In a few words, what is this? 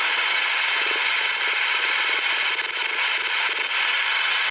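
background noise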